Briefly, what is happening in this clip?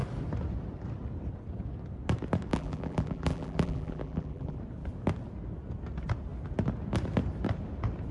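Aerial fireworks display going off in a dense, irregular run of sharp bangs and crackles over a steady low rumble of bursts.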